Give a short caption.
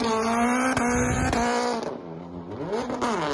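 Rally car doing donuts, its engine revving up and down again and again over screeching tyres.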